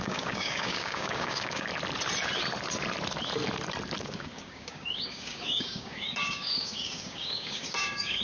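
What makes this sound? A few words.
cooking wok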